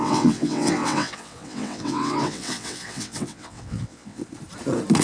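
Border Collie puppies growling and yapping as they play-fight, in short bursts that are loudest near the end.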